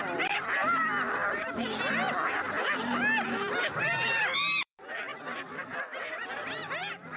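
A pack of spotted hyenas giggling, many quick rising-and-falling calls overlapping one another. The sound cuts out abruptly about four and a half seconds in and comes back quieter.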